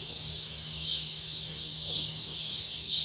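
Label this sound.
cicada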